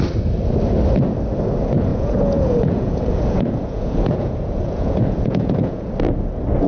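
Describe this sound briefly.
Aerial fireworks shells bursting in rapid, overlapping bangs and crackles over a continuous low rumble.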